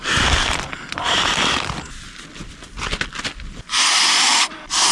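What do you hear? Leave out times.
A blow-up sleeping mattress being inflated: about nine puffs of air rushing into it.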